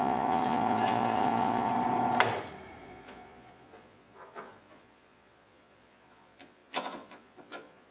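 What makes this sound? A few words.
drill press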